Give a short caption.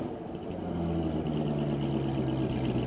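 2015 Corvette Z06's supercharged 6.2-litre V8 idling through a Corsa Extreme exhaust with X-pipe.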